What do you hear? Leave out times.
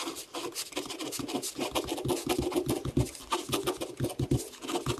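Ballpoint pen scratching on squared paper as words are written by hand: a quiet, irregular run of short strokes and ticks.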